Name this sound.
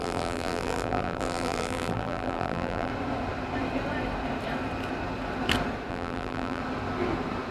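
printing machine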